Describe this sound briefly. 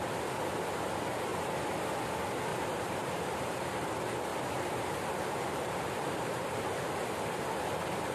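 Rain pouring steadily, a loud, even hiss with no let-up.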